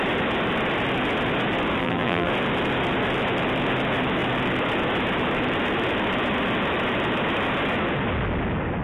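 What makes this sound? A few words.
model aircraft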